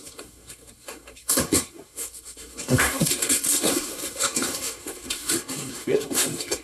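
A big cardboard box and its packing being handled and opened: scattered rustling and knocks, busiest from about two and a half to six and a half seconds in.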